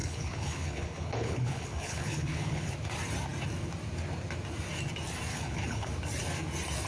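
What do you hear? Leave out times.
Steel spoon stirring sugar into just-boiled milk in a steel pot, scraping and clinking against the pot.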